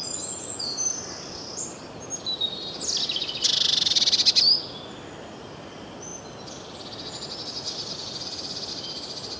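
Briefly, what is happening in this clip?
Songbirds singing and calling: many short, high phrases, trills and chirps.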